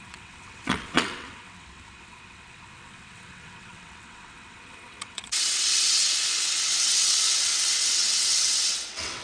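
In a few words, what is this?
hiss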